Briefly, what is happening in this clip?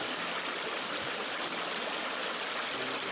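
A small rocky stream running over stones and a shallow riffle: a steady rush of water.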